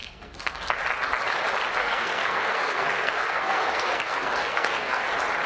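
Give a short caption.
Audience applauding.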